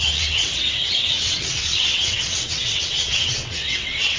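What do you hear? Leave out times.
A flock of budgerigars chattering and warbling nonstop, many birds at once, making a dense, busy twittering with no pauses.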